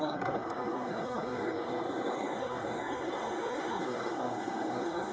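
Mitsubishi P93D thermal video printer making a copy: a short beep and a few clicks as the button is pressed, then a faint whine from about one and a half seconds in that stops about four seconds in as the print feeds out. Steady equipment hum underneath.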